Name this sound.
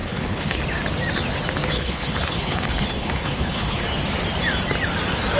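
hoopoe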